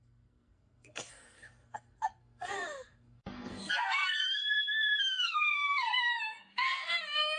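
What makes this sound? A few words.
dog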